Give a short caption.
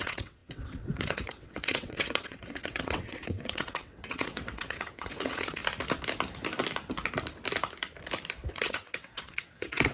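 Dalmatian puppies chewing and worrying a plastic bottle: a constant, irregular crinkling and crackling of thin plastic.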